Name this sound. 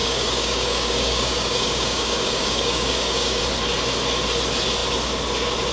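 tap water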